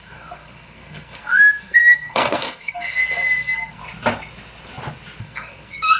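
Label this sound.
tap water, whistling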